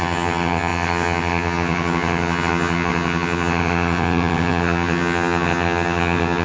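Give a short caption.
Massey Ferguson 385 tractor's diesel engine running steadily close by while pulling a loaded trolley.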